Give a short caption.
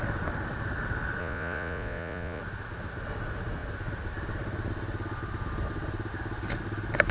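Small dirt bike engine idling steadily: a low, even hum with no revving.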